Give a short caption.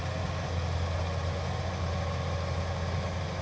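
Kubota DC-105X rice combine harvester's diesel engine running steadily as the machine cuts and threshes rice.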